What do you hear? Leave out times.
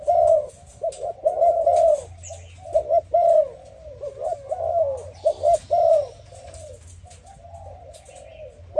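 Malaysian-line spotted dove cooing: repeated low coos in several runs, with brief pauses between them.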